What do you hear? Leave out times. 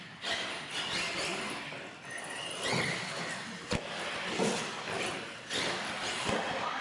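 Radio-controlled monster truck driving and jumping ramps on a concrete floor, with repeated sharp knocks from landings and wheel impacts. Indistinct voices of onlookers run underneath.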